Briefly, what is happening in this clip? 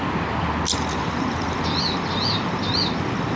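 A few sharp clicks as a brass fidget spinner is handled and flicked, over a steady background hiss.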